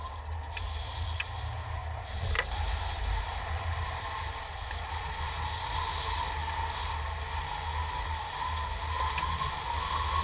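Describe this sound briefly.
Airflow buffeting a wing-mounted action camera on a hang glider in flight: a steady rush with a deep rumble and a wavering whistle.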